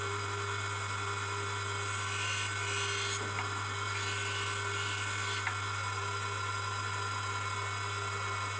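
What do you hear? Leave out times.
Hand lens edger's motor humming steadily as a plastic ("fiber") bifocal lens is ground against its spinning wheel: a rasping grind that swells and fades as the lens is pressed on and eased off, with a few sharp ticks.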